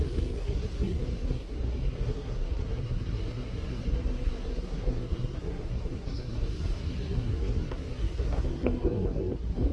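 Steady wind buffeting the microphone over the wash of small waves running up the sand, most of the noise a low rumble.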